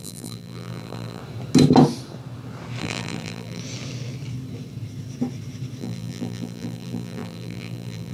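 Pencil scratching on paper in short strokes and small taps, marking and joining dots along a drawn curve. About two seconds in, a sharp double knock.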